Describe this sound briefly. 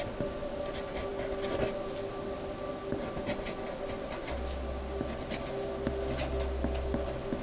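A soft lead pencil writing on paper: quiet, scratchy strokes in irregular runs, with small taps between them. Faint steady background tones sit underneath.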